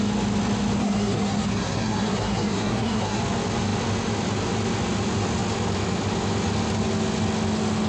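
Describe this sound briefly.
Scania OmniCity bus heard from inside the passenger saloon while under way: steady engine and road noise.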